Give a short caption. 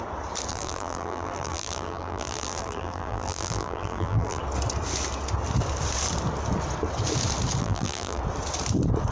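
Footsteps brushing through long grass.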